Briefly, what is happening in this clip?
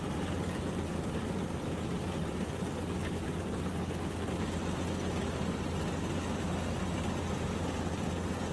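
Kubota combine harvester's diesel engine running steadily with a deep hum.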